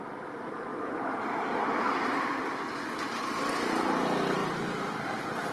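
Engine noise of a passing motor vehicle: a rushing sound that swells about half a second in and stays loud, with a faint low hum underneath.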